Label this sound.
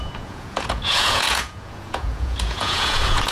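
impact gun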